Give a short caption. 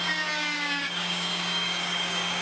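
Several corded power tools running together: an oscillating multi-tool plunge-cutting into a board.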